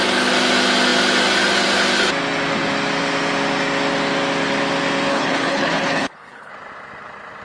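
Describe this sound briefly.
Fuel tanker truck's pump and engine running steadily while delivering fuel to an aircraft: a mechanical hum with several held tones.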